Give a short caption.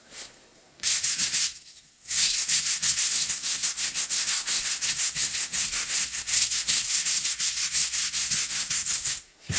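A broom sweeping grit and loose mortar off a fieldstone floor in short, separate scratchy strokes.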